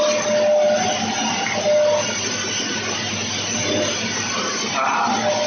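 Steady machine-shop background noise, an even hum and hiss with a thin high whine, broken by a few short mid-pitched tones near the start, about one and a half seconds in and near the end.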